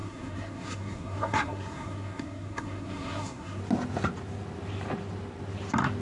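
Hands kneading a stiff fekkas dough in a large flour-dusted bowl, with a few sharp knocks of hands and a cup against the bowls, the loudest about five and a half seconds in. A steady low hum runs underneath.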